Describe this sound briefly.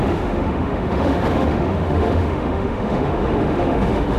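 Osaka Metro 30000 series electric train running at speed.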